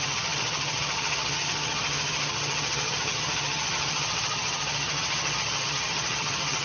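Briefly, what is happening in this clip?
Sawmill band saw running steadily as a thick albasia (sengon) plank feeds through the blade: a constant machine hum under a continuous high hiss, with no let-up.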